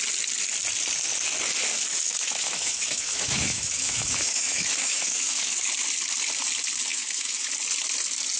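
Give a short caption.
Small waterfall spilling over a rock ledge: a steady rushing hiss of falling, splashing water.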